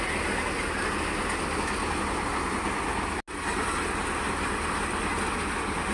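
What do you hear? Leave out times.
Tractor-powered paddy thresher running steadily under load as rice straw is fed into it: a continuous mechanical din from the threshing drum, driven by a Massey Ferguson 241 DI tractor's diesel engine.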